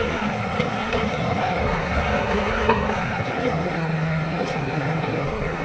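Old Sumitomo hydraulic excavator's diesel engine running steadily under load while the boom lifts and swings, with whining tones from the hydraulics that rise and fall. One sharp knock about two and a half seconds in.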